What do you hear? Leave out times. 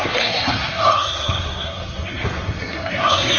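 A basketball bouncing repeatedly on a hardwood gym court during play, mixed with the untranscribed voices of players and spectators in the gym.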